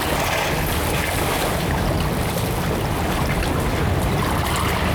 海子口漁港, Hsiao Liouciou Island - Waves and tides
Waves and tides
Zoom H2n MS +XY